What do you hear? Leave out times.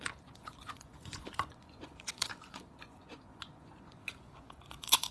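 Close-up wet chewing of seafood, a steady run of small mouth clicks, with several louder cracks and snaps later on as crab and shrimp shells are broken and pulled apart by hand.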